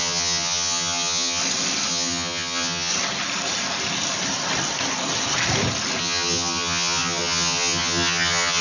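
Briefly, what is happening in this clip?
Water running from bathroom sink taps into the basin, with a husky puppy splashing in it.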